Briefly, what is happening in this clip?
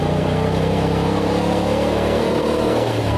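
Yamaha MT-07's 689 cc parallel-twin engine running through its stock exhaust.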